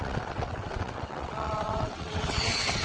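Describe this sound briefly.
Wind buffeting the microphone of a moving scooter, mixed with road and motor noise.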